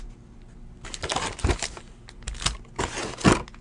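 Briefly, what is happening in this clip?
A cardboard trading-card box being opened and its foil-wrapped packs handled: irregular crinkling and rustling with scattered sharp clicks and taps.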